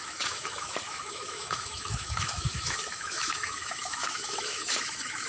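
Small forest stream trickling over rocks, with scattered sharp clicks throughout.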